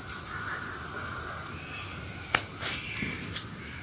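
Steady, high-pitched insect chirring, a fast even trill like crickets, with a single faint click about two and a half seconds in.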